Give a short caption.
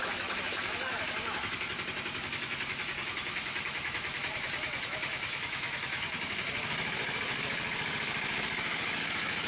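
Audience applause.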